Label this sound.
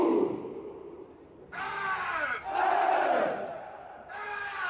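crowd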